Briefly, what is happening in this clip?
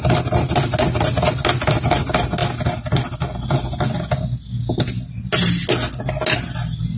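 Hands handling a handheld terminal's plastic housing on a tabletop.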